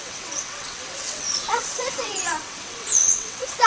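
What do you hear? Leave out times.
Children's voices calling and chattering in short rising and falling bursts, with a few brief high-pitched chirps in between.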